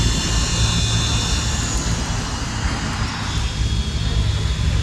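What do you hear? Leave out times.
MJX F45 radio-controlled helicopter flying, its electric motor and rotor giving a thin high whine that shifts in pitch as it manoeuvres, over a low rumble of wind on the microphone.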